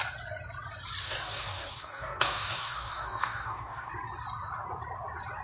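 Leaves and grass stalks rustling and swishing as a person pushes through dense undergrowth and grabs at elephant grass, with a sharp snap about two seconds in and a fainter one a second later, over a low steady rumble.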